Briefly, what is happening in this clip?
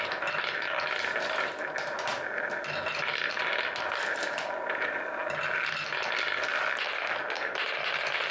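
Wooden balls rolling on a wooden marble run: separate knocks as balls hit the wooden blocks.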